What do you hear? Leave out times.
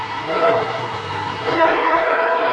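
CSX freight locomotive's multi-chime air horn sounding a series of long and short blasts as the train approaches.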